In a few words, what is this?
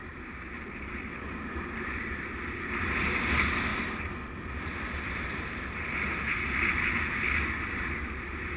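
wind noise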